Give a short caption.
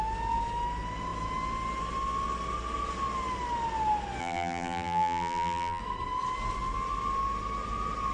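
Ambulance siren on a wail.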